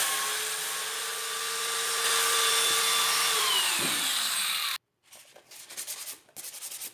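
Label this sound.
angle grinder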